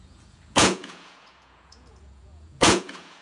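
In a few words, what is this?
rifle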